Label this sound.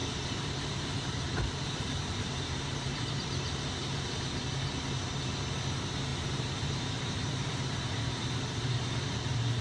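engine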